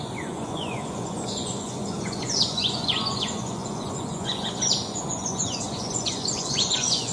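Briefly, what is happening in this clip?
Birds chirping and calling: many quick high notes and short falling whistles, over a steady background hiss.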